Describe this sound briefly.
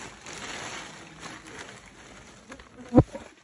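Fresh leaves rustling as they are handled and pressed into a clay pot, with a woven plastic bag crinkling.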